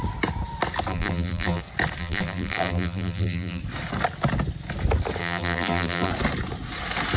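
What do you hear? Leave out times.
Hands working in a plastic cooler of ice and small fish.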